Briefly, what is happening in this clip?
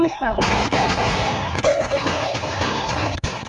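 Shouting voices.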